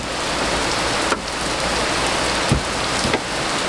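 A steady, loud hiss like rain on a roof, with a few light knocks as the metal window regulator is shifted and lined up inside the door, one near the start and two about three seconds in.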